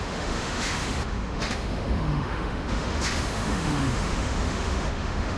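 Steady rush of ocean surf washing over the rocks at the foot of the sea cliff, with wind rumbling on the microphone and a few brief hissing surges.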